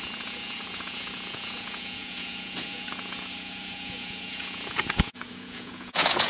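Steady electrical hum with a fixed tone and a hiss inside an old electric train's driver's cab. About four and a half seconds in, a few clicks and an abrupt cut lead to loud, irregular crackling and knocking.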